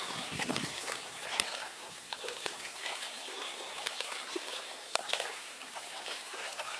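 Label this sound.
lapping waves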